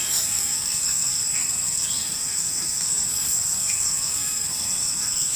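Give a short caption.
Steady, high-pitched insect chorus from the surrounding forest.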